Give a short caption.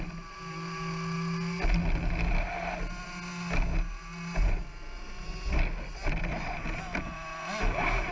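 Brushless electric motor of an RC short course truck whining, rising and falling in pitch as it speeds up and slows down, over a constant rumble of the chassis running on rough tarmac, heard from a camera mounted on the truck itself.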